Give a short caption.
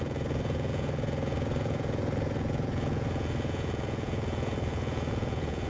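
Kawasaki KLR650 single-cylinder four-stroke engine running under way on a dirt road, its note shifting down and back up a few times as the throttle changes.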